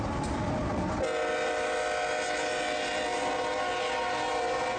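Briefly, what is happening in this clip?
Diesel freight train passing close by.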